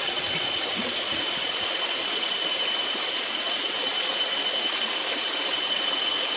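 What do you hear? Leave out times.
Steady outdoor background hiss with a faint, steady high-pitched whine in it, broken by a few faint clicks.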